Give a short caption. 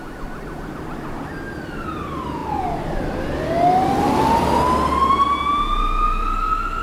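Emergency vehicle siren in a slow wail.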